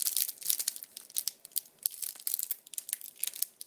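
Thin plastic wrapper around Yu-Gi-Oh promo cards crinkling and tearing as it is pulled open by hand: a rapid run of irregular crackles that thins out near the end.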